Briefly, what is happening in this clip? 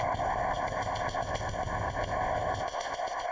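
Hand hammer striking a glowing 1070 steel sword blade on an anvil, a quick run of light strikes over a steady background hiss.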